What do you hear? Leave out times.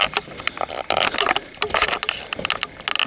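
Footsteps climbing an iron staircase: a run of irregular knocks and scuffs.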